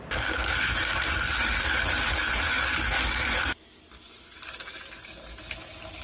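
Stovetop whistling kettle hissing and whistling at the boil for about three seconds, cut off suddenly. Then hot water pours from the kettle into a stainless French press, getting louder as it fills.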